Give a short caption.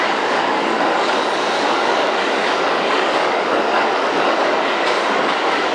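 New York City subway train running through an underground station: a steady, loud rumble of steel wheels on rail.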